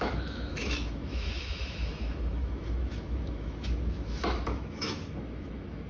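Kitchen knife cutting apples on a cutting board: a few sharp knocks of the blade hitting the board, the loudest about four seconds in, with a short slicing scrape in between.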